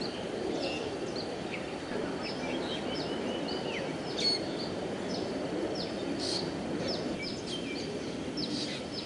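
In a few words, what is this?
bird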